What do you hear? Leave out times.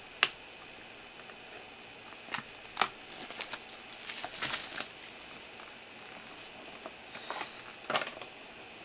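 Black cardboard trading-card boxes being handled and opened: scattered light taps, knocks and scrapes as boxes are picked up, set down and their lids lifted.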